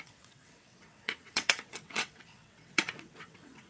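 Pencils being set down into a metal pencil box: a series of sharp, separate clicks and taps against the tin.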